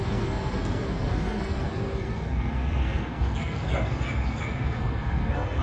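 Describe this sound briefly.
Steady low hum and rumble of an OSCAR H-set electric train standing at the platform.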